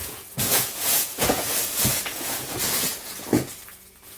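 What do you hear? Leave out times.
Rummaging through clutter by hand: a series of brief rustling, scraping handling noises.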